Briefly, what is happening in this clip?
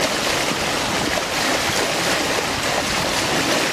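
Sailboat's inboard Vetus M3.29 diesel engine running steadily at low speed.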